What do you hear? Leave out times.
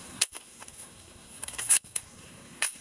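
Plastic toy pistol clicking and snapping as its mechanism and magazine are worked by hand: about half a dozen sharp clicks spread unevenly.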